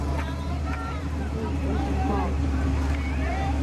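Steady low engine drone from the vehicle towing a hayride wagon, with riders' voices talking over it.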